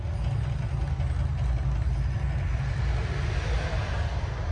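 The Mirage volcano show erupting: a loud, steady deep rumble with an even rushing noise over it, from the attraction's gas fire jets and its sound system.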